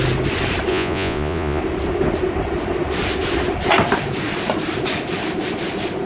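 Stainless-steel tube pieces being handled and set down on a wooden workbench: bursts of clinks and scrapes over a steady low hum.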